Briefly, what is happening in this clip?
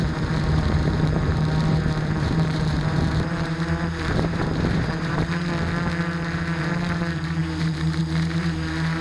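Quadcopter's electric motors and propellers buzzing steadily, heard close up from the onboard camera, the pitch wavering slightly as it flies.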